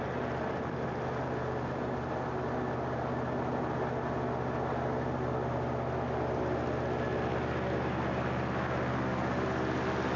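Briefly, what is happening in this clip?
Airboat engine and propeller running loudly at a steady cruising speed.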